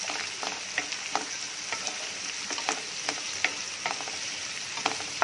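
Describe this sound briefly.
Chopped onions, shallots and garlic sizzling in hot oil in a nonstick pan while a wooden spatula stirs them, with frequent light knocks and scrapes of the spatula against the pan.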